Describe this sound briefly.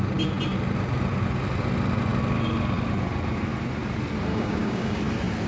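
Honda EP1000 portable generator's small four-stroke engine running steadily at constant speed, a smooth, even hum.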